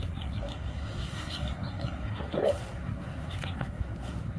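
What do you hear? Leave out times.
Young chicks peeping rapidly in high, short, falling notes, mixed with a hen's lower clucking calls. A few sharp knocks stand out here and there.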